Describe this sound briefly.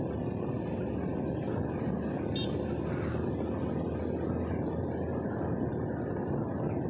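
Motorcycle riding along at road speed, heard from the rider's seat: a steady rush of wind buffeting the microphone over the engine running.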